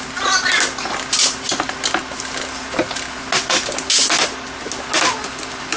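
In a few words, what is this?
wrench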